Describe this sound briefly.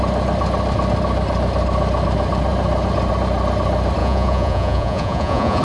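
Piper PA-28's piston engine and propeller running steadily at low power, heard inside the cockpit.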